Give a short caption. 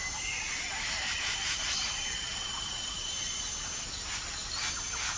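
Outdoor ambience of birds and insects chirping.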